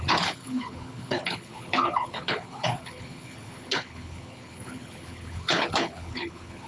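JCB 3DX backhoe loader's diesel engine running steadily while the bucket digs into soil, with a series of short scraping and clanking bursts in clusters, mostly in the first half and again near the end.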